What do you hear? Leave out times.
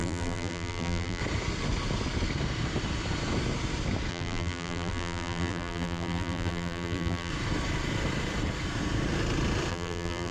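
Motorcycle being ridden: its engine running steadily under way, mixed with wind and road noise.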